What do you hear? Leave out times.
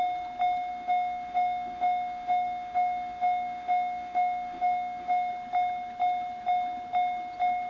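Japanese railway level crossing alarm sounding its unusual 'pen pen' tone.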